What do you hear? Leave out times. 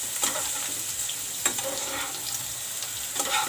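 Okra sizzling in hot oil in a nonstick kadhai, with repeated clinks and scrapes of a steel wire skimmer and spatula against the pan as the half-fried pieces are scooped out.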